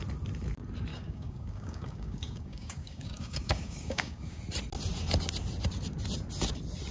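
Knife blade scraping and shaving the bark off a green wooden stick in short, irregular strokes.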